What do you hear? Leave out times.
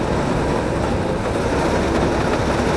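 Drift kart driven around a track, heard from on board.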